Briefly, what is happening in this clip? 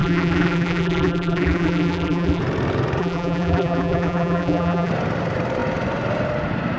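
Small go-kart engines running as the karts lap the track. The engine pitch rises and falls, and the sound swells briefly a few times as karts pass closer.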